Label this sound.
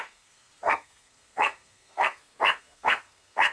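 meerkat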